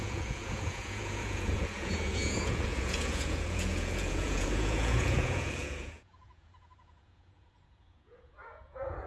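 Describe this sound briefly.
Level crossing barriers rising, with a steady low rumble and road-vehicle noise.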